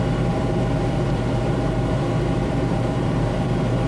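Steady low hum with a faint hiss underneath: background room tone picked up by the microphone between spoken remarks.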